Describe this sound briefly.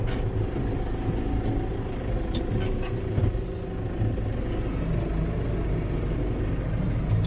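Case Farmall 75 C tractor's diesel engine running, heard from inside the cab, its revs rising and falling as the front loader lifts and carries a round bale. Occasional clanks and rattles come from the loader and cab.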